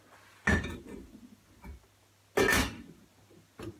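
Two sharp knocks about two seconds apart, hard kitchen things being handled and set down, with a few faint small clatters between them.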